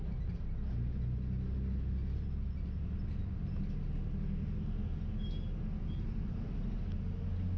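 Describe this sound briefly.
Moving bus's diesel engine and road noise: a steady low rumble whose engine note steps up and down several times as it changes speed, with a few faint rattles.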